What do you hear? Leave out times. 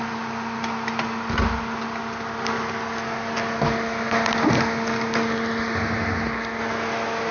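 Electric radiator cooling fan of a 1997 Toyota RAV4 running steadily with a whirring hum while the engine is off and cold; only the small fan switches on, not the large one, a fault the owner cured by cleaning both fans' connectors.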